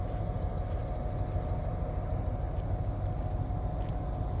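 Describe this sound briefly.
An M62 diesel locomotive's two-stroke V12 engine idling at the head of a waiting freight train: a steady, unchanging drone with a constant high whine over it.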